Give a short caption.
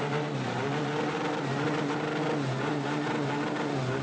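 Off-road pickup's diesel engine revving hard, its pitch rising and falling over and over as the truck labours through deep mud, with the tyres churning and throwing mud.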